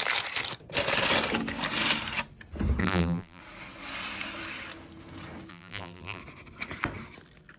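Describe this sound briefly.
Kitchen handling noises from making cinnamon rolls.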